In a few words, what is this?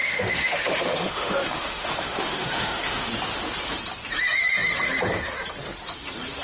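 horse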